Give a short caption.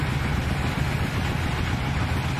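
A large band sawmill running, its band blade sawing lengthwise through a long log on the carriage: a steady machine hum under the hiss of the cut, shifting slightly in pitch a few times.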